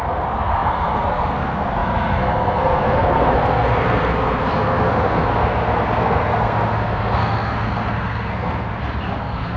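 Engine noise of a passing vehicle, growing louder toward the middle and then fading, with a steady low hum in the second half.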